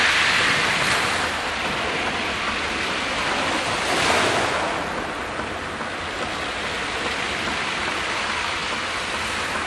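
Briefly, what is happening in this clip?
Sea waves breaking and washing up the beach, in repeated surges.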